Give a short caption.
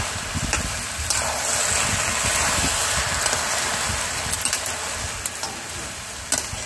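Water spinach and fish heads frying in a pan with a steady sizzle, just thickened with a flour-and-water paste.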